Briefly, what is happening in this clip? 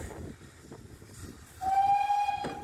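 Steam locomotive whistle.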